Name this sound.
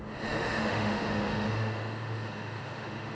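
breathing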